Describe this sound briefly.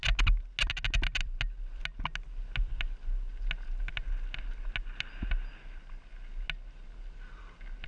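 Downhill mountain bike running over dirt and gravel, with wind rumbling on the microphone and the bike rattling and clicking sharply over bumps.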